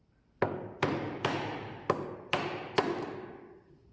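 Claw hammer striking a Narex mortise chisel driven into a wooden block: six sharp knocks about half a second apart, each ringing briefly, as the mortise is chopped.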